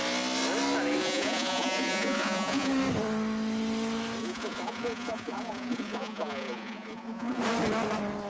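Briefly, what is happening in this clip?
Race car engines at full throttle on a hill climb, several cars one after another, each climbing in pitch and dropping sharply at each upshift.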